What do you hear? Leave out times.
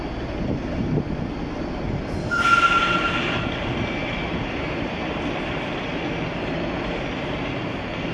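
Alstom LINT 41 diesel railcar pulling out of the station and running away into the distance, a steady low rumble.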